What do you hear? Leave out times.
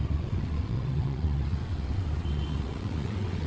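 Steady low rumble of street traffic, cars and motorbikes, with no single vehicle standing out.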